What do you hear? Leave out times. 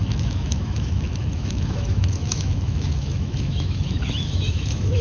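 Dry palm fronds burning in a large open fire, crackling and popping irregularly over a steady low rumble.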